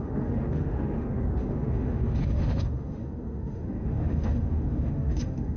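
Low, steady rumble of road noise heard inside a moving car's cabin, with a brief knock about two and a half seconds in.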